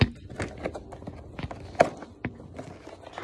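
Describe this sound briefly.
Clear plastic toy packaging crinkling and crackling as it is handled and pulled open.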